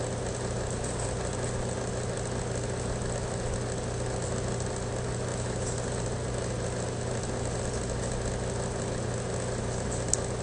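A steady low mechanical hum with no knocks or clicks.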